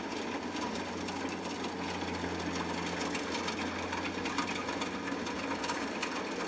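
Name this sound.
combine harvester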